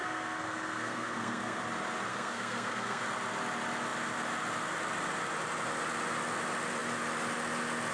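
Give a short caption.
Turmeric grinding plant running: the belt-driven grinder, rotary airlock and vibro sifter together make a loud, steady mechanical drone with several steady hums.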